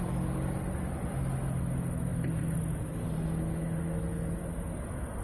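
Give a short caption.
Distant city traffic rumble at night, with a low engine-like hum that comes and goes.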